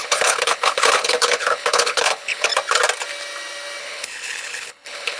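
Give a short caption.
MIG welder tack-welding a steel tube frame.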